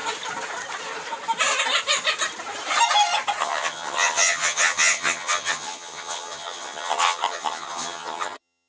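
A large flock of Sonali chickens clucking and calling over one another in a busy poultry shed, cutting off suddenly about eight seconds in.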